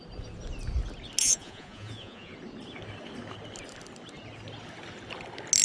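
River water running steadily, with two brief sharp hissing noises about four seconds apart and a few faint high chirps in between.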